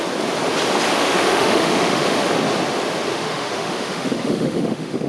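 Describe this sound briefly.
Surf: a wave breaking on a sandy shore.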